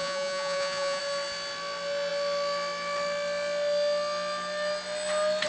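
Hydraulic pump motor driving the flatbed's tailgate cylinder, running with a steady whine that creeps slightly higher in pitch as it raises the gate. It cuts off about five and a half seconds in and is followed by a metal clunk.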